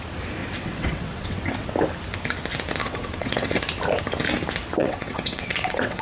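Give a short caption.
Someone drinking from a plastic water bottle.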